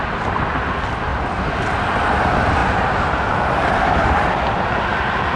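Steady road-traffic noise from a busy multi-lane highway below, swelling slightly about halfway through as vehicles pass.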